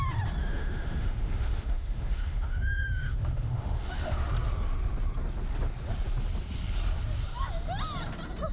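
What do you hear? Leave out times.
Riders screaming and yelling on an inverted roller coaster over a loud, steady rush of wind buffeting the microphone and the train's rumble.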